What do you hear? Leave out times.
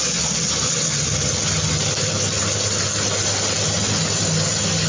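Washed, still-wet rice sizzling in hot ghee in a pressure cooker, a steady hiss.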